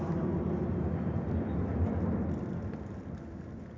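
Stadium crowd applauding, a broad reverberant wash of clapping that gradually dies away.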